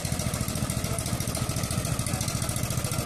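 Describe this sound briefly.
A small canal boat's motor running steadily, growing louder as the boat approaches and passes close by.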